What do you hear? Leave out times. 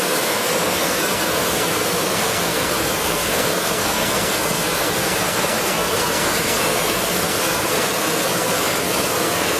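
Swollen, flooding river rushing: a steady, loud noise of fast-moving water, including water pouring over a weir.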